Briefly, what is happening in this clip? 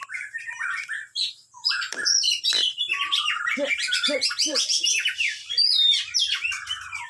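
Caged Oriental magpie-robin (kacer) singing a long, varied run of quick chirps and whistles.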